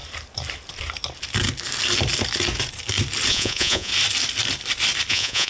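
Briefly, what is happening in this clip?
Kitchen cooking sounds: scattered clicks and clinks of utensils and dishes.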